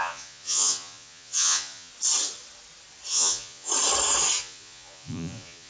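A person slurping thick instant beef-broth noodles in a series of quick slurps, the longest and loudest just before four seconds in, then a few soft chewing sounds with a full mouth.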